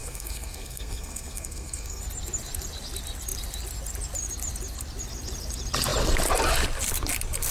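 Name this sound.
fish splash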